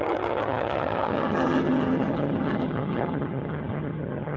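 Fighter jet flying past overhead, its engine noise swelling about one and a half seconds in and then easing off as it moves away.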